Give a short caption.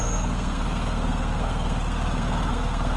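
BMW R1250GS's 1254 cc boxer-twin engine running steadily at low revs.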